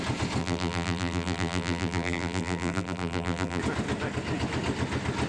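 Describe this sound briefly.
Engine of a klotok riverboat running under way, a rapid, even put-put knocking that carries on steadily, the noise the boat is named for.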